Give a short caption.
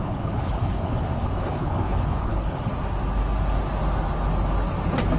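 Moscow monorail car running along its elevated beam, heard from inside the carriage: a steady low rumble with a thin whine, and scattered clicks and knocks.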